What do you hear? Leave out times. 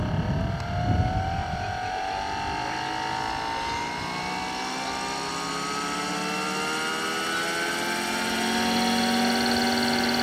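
Radio-controlled scale model helicopter spooling up.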